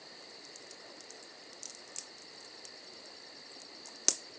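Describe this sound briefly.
Crickets chirping steadily, with scattered sharp crackles and pops from a fire.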